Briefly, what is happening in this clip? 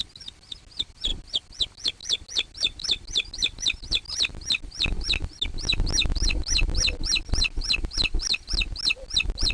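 Booted eaglet begging.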